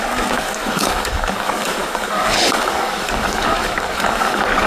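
Mountain bike rolling over a grassy dirt track: steady tyre and wind noise with scattered clicks and rattles from the bike, and one sharp clack about two and a half seconds in.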